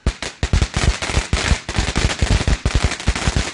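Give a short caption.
Sky Bacon Fireworks 'Temple of Fire' fountain firework burning.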